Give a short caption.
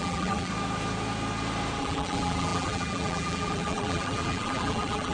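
Tractor-driven wheat thresher running steadily while threshing: a constant machine drone with a low hum and a steady high whine over a wash of noise.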